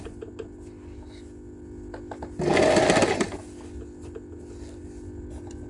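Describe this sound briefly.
Butterfly JH8190X sewing machine stitching in two short runs.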